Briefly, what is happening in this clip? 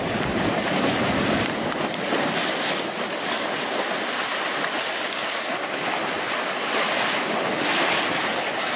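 Water rushing and splashing along the steel hull of a moving river ferry.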